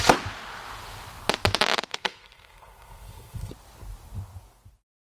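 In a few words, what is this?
firework rocket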